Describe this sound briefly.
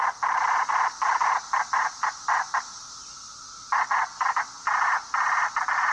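Periodical cicada held in the fingers, buzzing in loud bursts: a quick run of short pulses.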